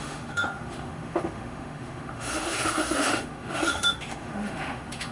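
Eating utensils clinking against a bowl of noodle soup, a few light clicks, with two longer wet eating sounds about two and three and a half seconds in.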